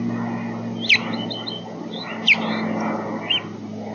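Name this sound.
osprey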